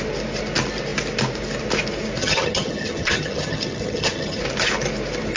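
A deck of tarot cards being shuffled by hand: a string of irregular short snaps and slides of card on card, with sharper snaps about three seconds in and again near the end.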